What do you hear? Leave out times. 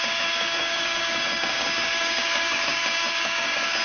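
Cordless drill spinning a paddle mixer through epoxy resin in a plastic bucket, a steady motor whine.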